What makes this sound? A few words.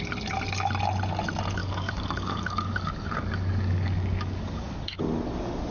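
wine pouring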